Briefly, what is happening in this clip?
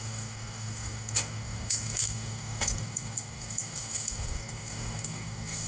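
Hand pruning shears (secateurs) snipping through small durian branches.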